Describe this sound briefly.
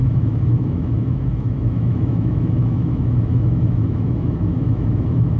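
Steady low rumble of a car driving at road speed, heard from inside the cabin.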